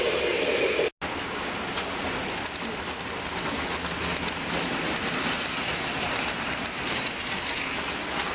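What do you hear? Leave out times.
Small electric motors and gears of HO scale model trains and AFX slot cars running on a layout, a steady mechanical whirring.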